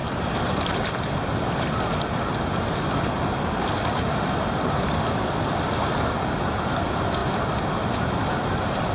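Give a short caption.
Steady rushing of shallow river water flowing over rocks below the falls, with wind buffeting the microphone and a few light splashes of wading steps.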